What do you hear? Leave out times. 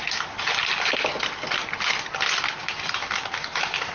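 Irregular crinkling with many small sharp clicks throughout: handling noise.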